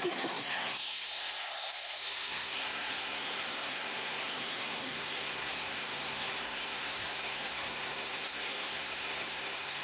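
Stockholm metro train at the platform: a falling whine as it slows, cut off about half a second in, then a steady hiss.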